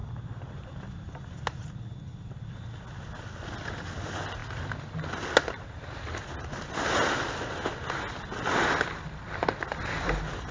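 Rustling of leafy undergrowth and dry leaf litter as someone pushes through on foot, in several uneven bursts, louder in the second half, with a couple of sharp clicks.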